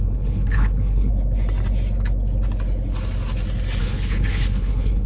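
Paper napkin rubbed and wiped against the face for about a second and a half, a little after three seconds in, with a few light clicks and knocks from a plastic fork and takeout box, the sharpest near the end. A steady low hum runs underneath.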